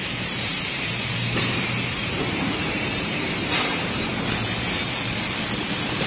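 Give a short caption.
Robotic wire-fed (MIG) welding arc giving a steady high hiss.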